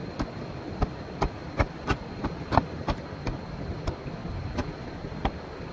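A series of sharp knocks or taps at an uneven pace, about two a second, loudest near the middle, over a steady background hiss with a faint high whine.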